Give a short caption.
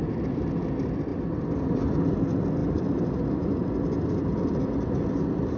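Steady cabin noise of an Airbus A321neo in cruise flight: an even, low rumble of engines and rushing air heard from inside the passenger cabin.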